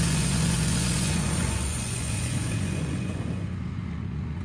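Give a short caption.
Wood-Mizer LT15 portable band sawmill running, its engine under steady load with a high hiss as the band blade cuts ash lumber.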